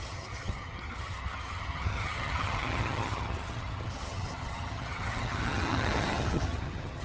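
Cars driving past on an asphalt street: tyre and engine noise swells and fades about two and a half seconds in, then again, louder, near the end as a second car goes by.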